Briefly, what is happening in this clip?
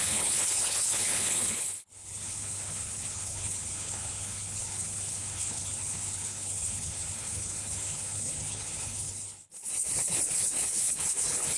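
High-pressure washer jet hitting a muddy truck's body panels and tyre: a steady, loud hiss of spray with water spattering.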